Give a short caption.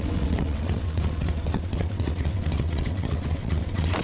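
Harley-Davidson Panhead V-twin engine in a custom bobber idling steadily with an even, unchanging beat.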